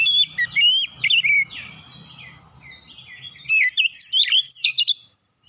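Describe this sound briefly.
Oriental magpie-robin singing.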